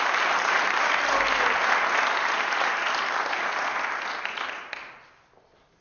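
Audience applauding, then dying away over about a second near the end.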